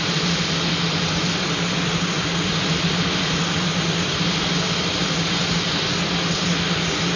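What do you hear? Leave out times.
Basler BT-67's Pratt & Whitney Canada PT6A-67R turboprop engines idling on the ground. A loud, steady turbine hiss with a low hum underneath.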